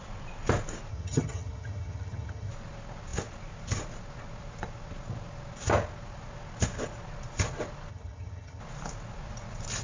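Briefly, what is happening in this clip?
Chinese cleaver chopping on a bamboo cutting board as tomato and shallot are cut.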